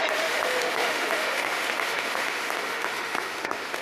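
Applause from a crowd of seated graduates, with a few sharp single claps standing out, dying down toward the end.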